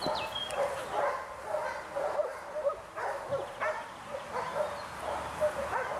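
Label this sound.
dog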